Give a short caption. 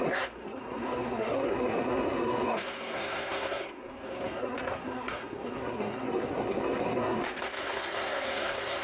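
Vertical bandsaw blade cutting thin sheet steel to notch the corners of a panel: a continuous grinding rasp that breaks off briefly several times as the sheet is repositioned between cuts.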